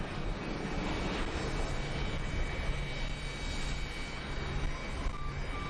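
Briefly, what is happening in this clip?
Jet engines of a landing Boeing 737 as it touches down and rolls out on the runway: a loud, steady rumble.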